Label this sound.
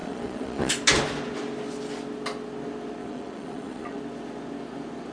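oven door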